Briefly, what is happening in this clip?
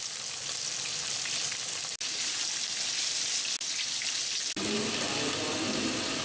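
Pieces of mackerel sizzling steadily as they pan-fry in hot oil, with the sizzle cutting off abruptly for a moment a few times.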